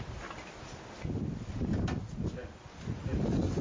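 Several people talking at once in a room, with a few sharp clinks of steel serving vessels and ladles about halfway through.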